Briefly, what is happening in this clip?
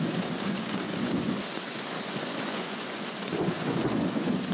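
Heavy thunderstorm: rain falling hard with thunder.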